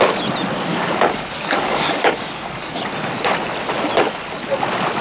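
Wind and water at the shoreline, broken by five sharp knocks or slaps spaced about a second apart, with a few faint high bird calls.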